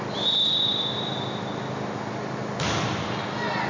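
Referee's whistle: one steady, high blast about a second and a half long, the signal for the server to serve. Near the end a sharp smack, the server's hand striking the volleyball, over crowd chatter.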